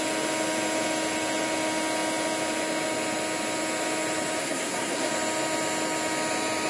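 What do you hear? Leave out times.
Heat gun running steadily, its fan blowing hot air in a constant rush with a steady motor hum.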